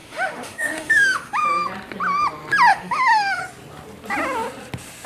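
Young Maltese-mix puppies whining and squealing: a quick string of short, high-pitched cries that drop in pitch, with a brief lull near the end before a few more.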